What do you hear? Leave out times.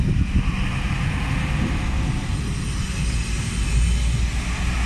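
SA134 diesel railcar passing close by over a level crossing.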